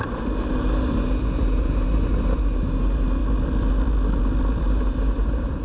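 Honda CRF250L's single-cylinder engine running at a steady cruising speed while riding, under a heavy, constant wind rumble on the microphone.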